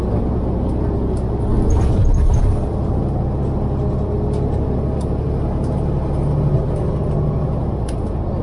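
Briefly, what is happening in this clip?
Inside a moving city transit bus: steady engine hum and road rumble as the bus drives along.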